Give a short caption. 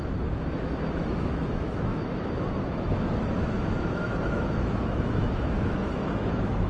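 Steady city street noise: a dense rumble of traffic, heavy in the low end, with no single sound standing out.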